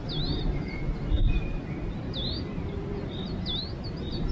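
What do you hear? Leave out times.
Outdoor meadow ambience: wind gusts buffeting the microphone as several low rumbling bursts.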